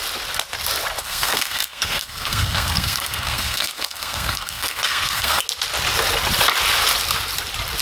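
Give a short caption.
Dry dead wood cracking and crackling in irregular short snaps, with boots crunching in snow, as a dead tree is wrestled down by hand.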